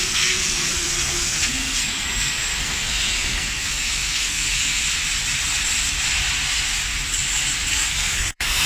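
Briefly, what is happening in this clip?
Water from a fire hose hissing steadily onto a burning patch of brush, with scattered faint crackles.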